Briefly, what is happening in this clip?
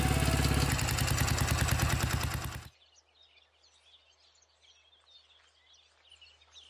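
Motorcycle engine running loud and steady.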